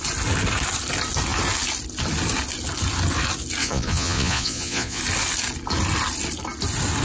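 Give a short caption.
Wet squishing of a minced pork mixture kneaded by a plastic-gloved hand in a stainless steel bowl, in uneven repeated squeezes.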